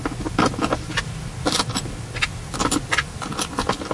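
Irregular light clicks and clinks of small steel gearbox parts, washers and the driven bevel gear of an angle grinder, being handled and fitted by hand onto the gearbox cover.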